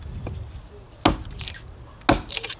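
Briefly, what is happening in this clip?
Hatchet chopping into a short length of cedar branch held upright on a wooden chopping block, shaping it into a splitting wedge.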